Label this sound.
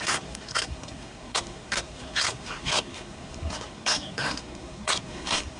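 bark stripping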